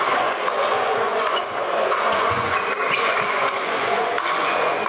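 Celluloid table tennis ball clicking off sandpaper bats and the table in a rally, at an uneven rhythm, over a steady haze of background noise.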